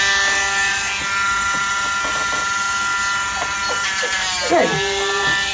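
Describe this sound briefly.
Dremel rotary tool running with a steady high whine as it is held to a puppy's toenails to grind them down.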